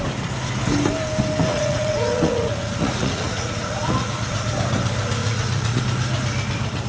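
Railway coaches rolling slowly past over the track, their wheels squealing on the rails in several thin, wavering whines that come and go, over a steady low rumble.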